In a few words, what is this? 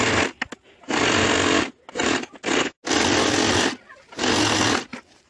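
sewing machine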